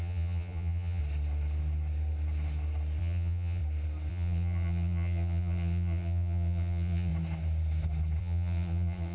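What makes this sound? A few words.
jet ski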